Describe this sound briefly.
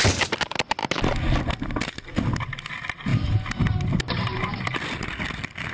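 A crashed sport motorcycle sliding on its side along the track asphalt, with continuous scraping and clattering of metal and plastic and many irregular knocks as it tumbles.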